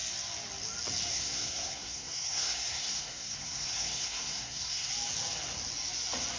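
Sheep-shearing machine handpiece running steadily as its cutter works through the fleece, a constant buzz with a strong high hiss.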